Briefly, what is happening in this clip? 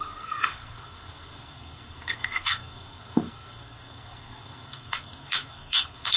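Plastic back cover of a Samsung Galaxy J5 being pressed onto the phone body.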